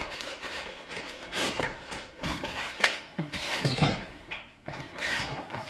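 Cardboard printer box and its foam packing inserts being handled and shifted on a countertop: irregular rustling, scraping and knocking.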